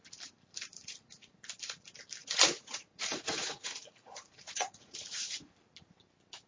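Packaging being handled by hand: a run of short tearing and crinkling rustles, the loudest about two and a half seconds in, dying away near the end.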